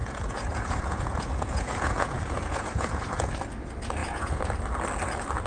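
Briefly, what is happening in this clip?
Hand-cranked coffee grinder with ceramic burrs crushing whole dark-roasted coffee beans as the handle turns: a steady, rough crunching grind with crackly grit.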